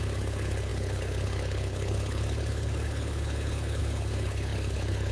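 A tractor engine idling steadily with an even low-pitched running sound, cutting off abruptly just before the end.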